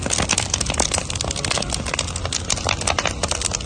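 A heap of freshly cut green cannabis plants burning, crackling with dense, irregular snaps and pops.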